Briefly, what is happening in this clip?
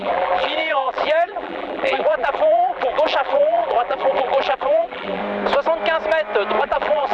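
Renault Clio Ragnotti N3 rally car's four-cylinder engine heard from inside the cabin, driven flat out, its revs rising and falling again and again. Frequent sharp knocks and rattles run through it.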